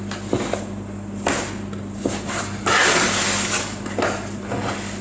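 Plastic dough scraper cutting pizza dough into portions on a wooden board: a few light knocks against the board, and a scraping rasp about two and a half seconds in.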